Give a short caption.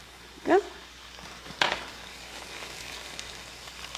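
Bell peppers and mushrooms sautéing in olive oil in a frying pan, a faint steady sizzle with fine crackles.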